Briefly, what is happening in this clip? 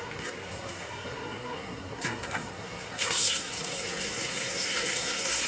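Railcar restroom toilet flushing: short spurts of water hiss into the stainless steel bowl, with a few sharp clicks.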